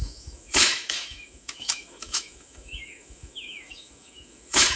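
Two sharp shots from a Hatsan Flash QE .25 PCP air rifle firing slugs, about four seconds apart. It is fed from a tethered air tank at 3,500 PSI. Birds chirp faintly between the shots.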